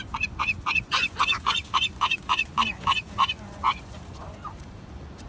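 A gull giving its long call: a run of about a dozen loud repeated notes, about four a second, that stops about three and a half seconds in.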